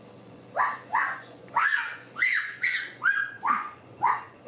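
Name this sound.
dog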